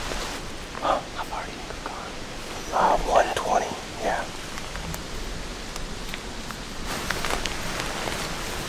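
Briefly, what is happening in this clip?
Footsteps crunching and rustling through fallen leaves on a forest floor, with scattered sharp snaps and cracks of twigs.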